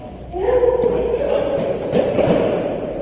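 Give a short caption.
Padel rally.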